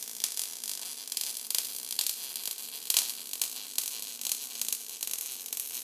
Sound of welding works. Please write in the comments where you used this sound. Thanks!